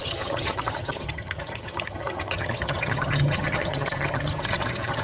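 Pork stew in a thick cream sauce bubbling at a simmer in a pot: a steady run of small pops and crackles. A low hum joins about two and a half seconds in.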